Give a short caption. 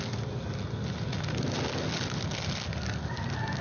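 Clear plastic bag crinkling and rustling as hands pack damp coconut coir around a desert rose cutting, with small irregular crackles throughout.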